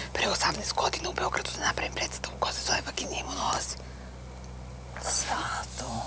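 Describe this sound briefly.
Two women talking in whispers.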